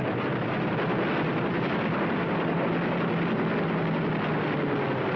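Propeller aircraft engines droning steadily, without a break.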